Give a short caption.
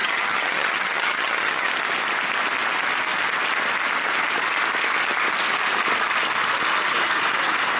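Large crowd applauding, a dense, steady clapping that keeps going without a break.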